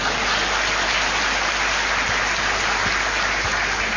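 Large seated audience applauding steadily.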